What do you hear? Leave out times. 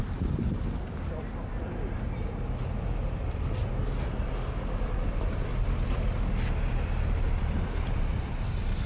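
Steady low outdoor rumble with scattered small clicks and rustles as a perch is worked out of a landing net and unhooked by hand.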